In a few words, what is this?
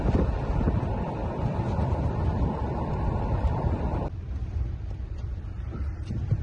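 wind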